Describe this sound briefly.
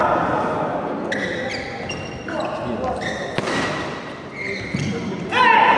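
Badminton play in a large hall: sharp racket strikes on the shuttlecock during rallies, with stretches of voices in between.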